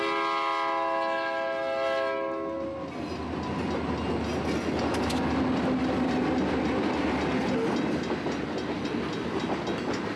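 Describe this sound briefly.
Reading & Northern diesel freight locomotives sounding their multi-tone air horn for a grade crossing.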